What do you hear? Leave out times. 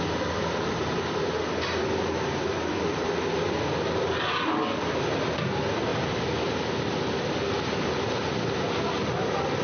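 Steady rushing noise of a large aluminium pot of watery masala gravy boiling hard over its burner.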